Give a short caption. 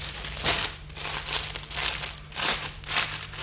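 Foil balloons and their clear plastic wrapping crinkling and rustling as they are handled, in a string of irregular bursts.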